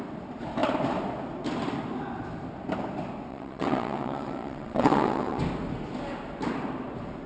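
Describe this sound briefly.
Padel rally.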